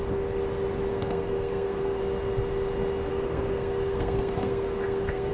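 Steady electrical hum held at one pitch, with a few faint clicks at a computer about half a second in and a quick run of them past the middle.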